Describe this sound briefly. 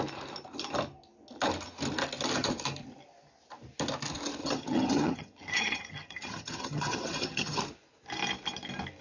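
Hand-cranked aluminium meat grinder being turned while it crushes hard lollipops: grinding and crunching with sharp clicks and metal rattles. It comes in stretches with short pauses, after a quieter start of a few clicks.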